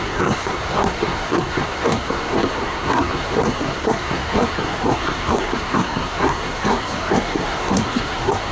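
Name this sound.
scissors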